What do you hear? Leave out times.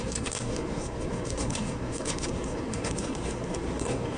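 Long tuna knife slicing through the skin, scales and flesh of a whole bluefin tuna, giving an irregular run of crisp clicks and crackles over a low steady hum.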